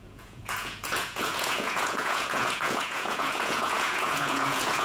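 Audience applauding, starting about a second in after a short lull.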